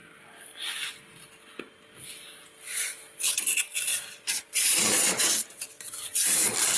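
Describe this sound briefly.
Thick freezer frost being scraped loose and crunched between the teeth: a run of short, crisp crackles.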